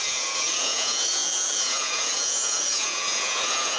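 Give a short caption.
Makita sliding mitre saw cutting through a timber sleeper.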